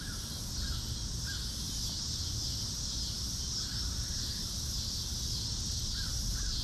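Outdoor creek ambience: a steady high insect drone with faint crow caws, a run of four spaced about a second apart near the end, over a low rumble.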